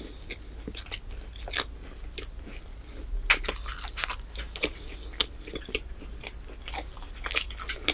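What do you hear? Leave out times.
Close-miked eating sounds: a person biting and chewing soft chocolate bread, a steady run of small wet mouth clicks and crackles.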